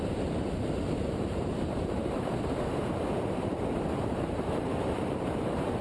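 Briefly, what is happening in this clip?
Steady, loud rush of wind and road noise over a bonnet-mounted camera on a 2004 Mini Cooper S driving at track speed.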